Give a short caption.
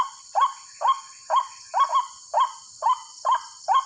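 Recorded white-breasted waterhen (ruak-ruak) call played on a loop through a loudspeaker lure.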